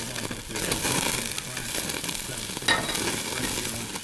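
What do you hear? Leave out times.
Hamburger patties and a red hot sausage sizzling over a charcoal grill: a steady hiss with scattered sharp crackles and pops.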